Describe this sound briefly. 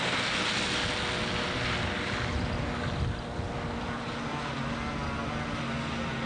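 A motor vehicle's engine running.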